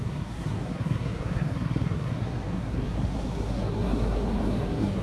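Low, steady rumble of a running vehicle engine, swelling slightly about four seconds in.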